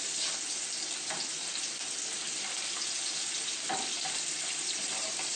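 Sun-dried tomatoes, shallots and garlic sizzling quietly in olive oil in a skillet while being stirred with a spatula. There are a couple of light taps of the spatula against the pan, about a second and a half and three and a half seconds in.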